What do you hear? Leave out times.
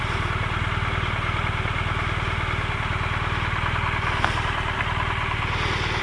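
BMW R1200RT's flat-twin boxer engine running steadily at low revs as the motorcycle creeps into a parking bay.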